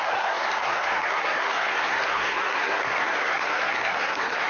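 Crowd applauding steadily, a dense continuous clapping.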